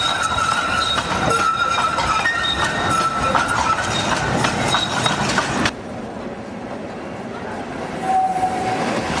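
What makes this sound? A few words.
tram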